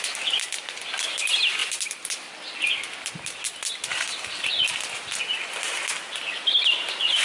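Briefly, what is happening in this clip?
Dry sticks and twigs being handled and laid over a fire, giving many sharp clicks and small snaps, while birds chirp over and over in the background.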